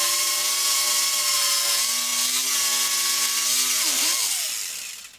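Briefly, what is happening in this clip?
Corded electric jigsaw cutting through wooden pallet deck boards, faint: a steady motor whine over the rasp of the blade.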